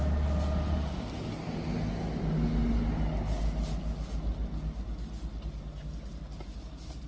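Engine running with a low, pulsing rumble that fades over several seconds.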